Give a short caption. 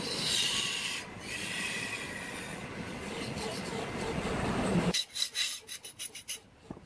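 Hand-held perforated sheet-metal rasp scraping a large wooden workpiece turning on a lathe: a steady rasping.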